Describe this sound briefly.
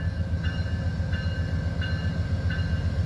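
GE Genesis P40DC diesel locomotive pulling a passenger train away from a station, its engine running under load and growing louder as it nears and passes. Over the engine a ringing tone repeats at an even pace, likely the locomotive's bell.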